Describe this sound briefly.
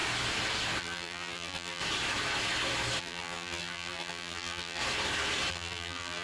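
Water running steadily from a bathroom tap.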